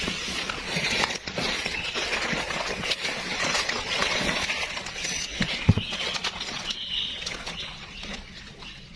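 Dry leaf litter and twigs crackling and rustling in irregular clicks and snaps as mushrooms are picked from the forest floor. A steady high hiss of forest insects runs behind.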